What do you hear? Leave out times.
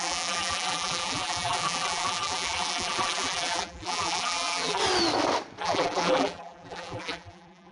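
Cordless drill working at a metal DIN rail on a mounting plate.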